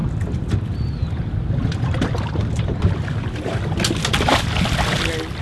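Wind and water slapping against the hull of a drifting fishing boat, a steady low rumble with a few light clicks and knocks and a brief splashy hiss a little past the middle.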